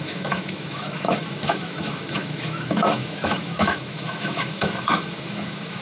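Spatula scraping and knocking against a stainless steel wok while stirring frying garlic: a run of irregular clicks and scrapes, the loudest one about three-quarters of the way through.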